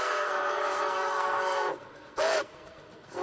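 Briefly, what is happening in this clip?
Steam locomotive's chime whistle blowing.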